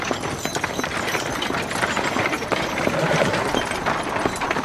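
Horses' hooves clopping: a steady jumble of irregular knocks.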